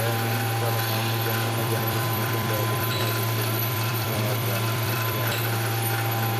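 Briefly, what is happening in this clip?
Steady mechanical hum of a milking parlour's milking machine running, a low drone with a few fixed higher tones and faint voices under it.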